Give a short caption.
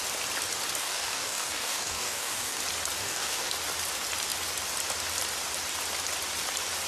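Rain falling steadily: an even hiss with the sharp ticks of single drops scattered through it.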